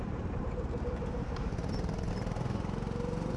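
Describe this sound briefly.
Go-kart engine at full throttle, heard from on board the kart, its pitch rising again and again as it accelerates out of each corner and dropping back into the next.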